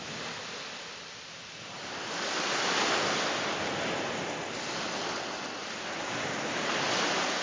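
Small waves breaking and washing up a sandy beach, the surf swelling twice, a few seconds apart, with wind rumbling on the microphone.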